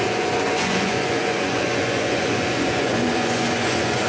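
Steady background hum with hiss, holding one level throughout.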